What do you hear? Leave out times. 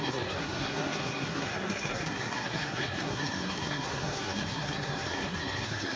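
Railway wagons of a train hauled by a TGM8KM diesel shunting locomotive rolling past close by: a loud, dense noise of steel wheels on rail with clicks and some squeal.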